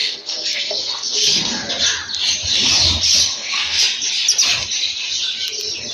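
A flock of house sparrows chirping busily and continuously, many short overlapping chirps at once.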